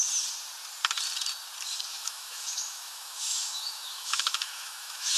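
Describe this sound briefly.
Small songbirds chirping in short, frequent bursts, with sharp ticks and taps among the calls, over a steady hiss.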